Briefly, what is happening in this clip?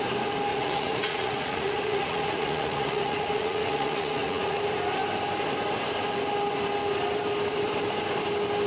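A robotic MIG welding arc on steel pipe, crackling and hissing steadily under a constant two-note electrical hum.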